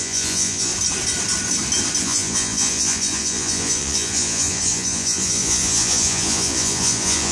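Freight train's railcars rolling steadily through a grade crossing: continuous wheel-on-rail rumble from passing tank cars, boxcars and hoppers.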